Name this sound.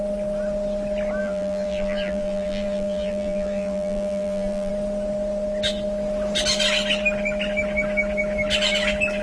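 bird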